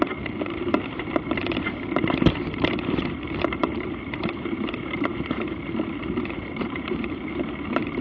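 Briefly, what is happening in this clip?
Movement noise of an action camera carried across rough grass: a steady rumble and hiss with frequent sharp clicks and knocks.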